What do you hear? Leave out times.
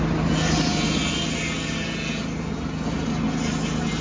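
Mighty Mite portable circular sawmill running steadily, its engine driving the circular blade through a log as the saw head travels along its track.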